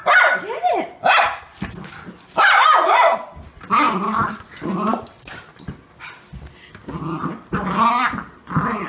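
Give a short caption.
Miniature schnauzer growling and barking in play over a ball, in many short vocal bursts that bend up and down in pitch, with brief pauses between them.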